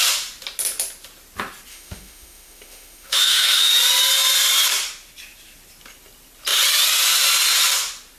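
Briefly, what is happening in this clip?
Cordless drill running in short bursts, drilling a hole through the plastic jaw of a spring clamp. Two brief trigger pulls.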